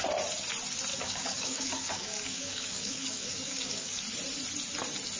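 Cumin seeds and asafoetida sizzling steadily in hot oil in a steel kadai, an even hiss.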